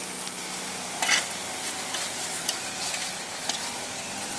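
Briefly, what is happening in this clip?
Metal garden rake scraping and scratching through loose, freshly dug soil in irregular strokes.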